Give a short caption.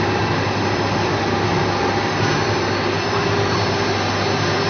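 Sesame CNC router's spindle running steadily while its small end mill cuts into a white board: a continuous machine noise with several constant tones.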